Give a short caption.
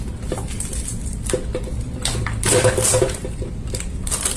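Plastic wrapping being cut and peeled off a stainless-steel toilet brush holder: irregular crinkling and rustling, with light metallic clicks and clinks as the metal canister and lid are handled.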